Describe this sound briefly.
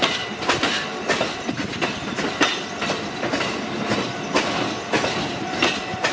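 Train cars of an E531-series electric multiple unit rolling past, towed by a locomotive, with a steady run of wheel clicks over rail joints.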